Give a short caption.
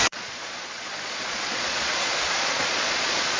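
Tall, narrow waterfall pouring into a plunge pool with a steady rush of falling water.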